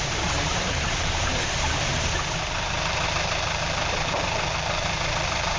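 Off-road 4x4's engine idling steadily under an even rushing hiss.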